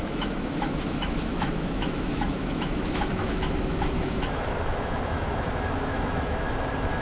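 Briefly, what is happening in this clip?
Mercedes-Benz eCitaro electric city bus driving, a steady rolling and drive-motor noise much like a tram.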